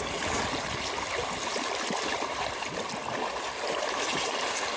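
Pond water splashing and sloshing as a group of orphaned elephant calves swim and wrestle in it, with a couple of sharper splashes about two and four seconds in.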